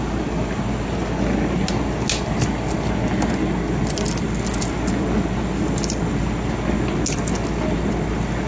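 Scattered small clicks and crinkles of hands handling garlic, two sharper clicks standing out about two and seven seconds in, over a steady low hum.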